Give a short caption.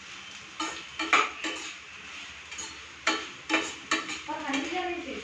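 Flattened rice (chira) being stirred and tossed in a kadai over a gas flame: a steady frying sizzle, with scrapes of the spatula against the pan coming in clusters.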